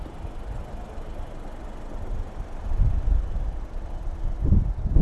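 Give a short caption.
Wind buffeting the microphone.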